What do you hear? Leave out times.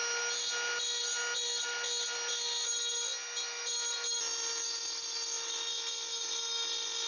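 Small handheld rotary tool with a grinding bit, running with a steady high whine as it grinds the painted metal top of an oil lantern around the handle joints.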